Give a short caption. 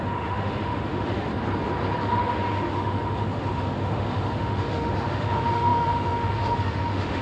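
BNSF freight train rolling by: a steady rumble with a thin, steady high whine over it.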